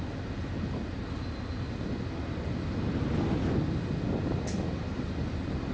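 Steady low rumble of wind buffeting the microphone, with a single short high chirp about four and a half seconds in.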